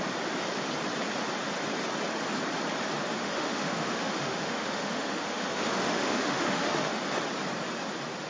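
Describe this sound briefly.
River rapids in high spring water, rushing and churning with a loud, steady roar of white water.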